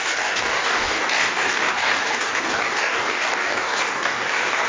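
Audience applauding: many hands clapping steadily in a hall at the end of a talk.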